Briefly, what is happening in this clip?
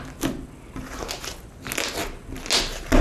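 Glossy slime with makeup mixed in being kneaded, pressed and stretched by hand, giving sticky crackles and pops in quick clusters.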